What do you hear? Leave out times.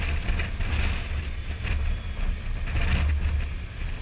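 Motorcycle riding heard from a helmet-mounted camera.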